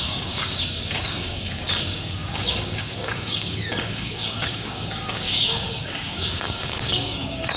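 Birds chirping: many short calls that sweep down in pitch, repeated throughout, with a few sharp clicks here and there.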